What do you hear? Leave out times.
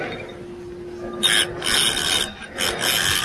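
Big-pit carp spinning reel being cranked while playing a hooked carp.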